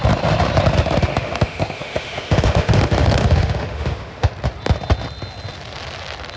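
Display fireworks going off near ground level: a dense barrage of crackling bangs for about three and a half seconds, then thinning to a few separate bangs.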